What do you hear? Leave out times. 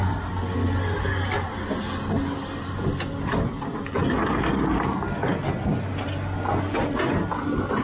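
Sumitomo SH490 hydraulic excavator running with a steady diesel engine drone.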